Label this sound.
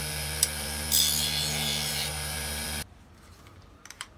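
grinding wheel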